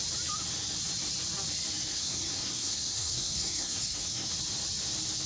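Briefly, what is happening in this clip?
Steady high-pitched hiss of dry-forest ambience.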